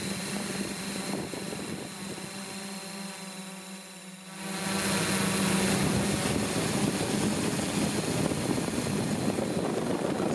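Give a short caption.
Multirotor drone's motors and propellers running: a steady hum with a thin high whine.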